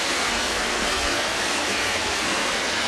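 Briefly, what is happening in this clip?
Hurricane wind blowing through palm trees, gusting against the microphone in low rumbles.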